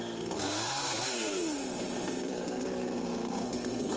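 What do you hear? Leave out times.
Two-stroke New West chainsaw cutting rosewood branches, revving up again and again and dropping back to idle between cuts.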